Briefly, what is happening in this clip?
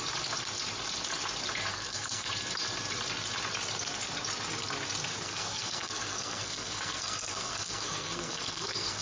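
Hot oil sizzling in a fryer, a steady dense crackle of many fine pops, as batter-coated food deep-fries.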